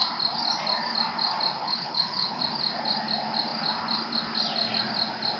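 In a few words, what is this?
coyotes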